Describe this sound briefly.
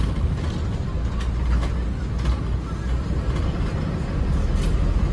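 Toyota Coaster Euro 6 minibus on the move, heard on board: a steady low engine and road rumble, with a few brief louder rattling, hissing swells.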